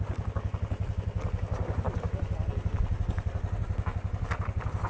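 Bajaj Pulsar motorcycle's single-cylinder engine running with a rapid, even low pulsing as several people manhandle the fallen bike down a loose dirt slope. A few scattered knocks and clatters are heard over it.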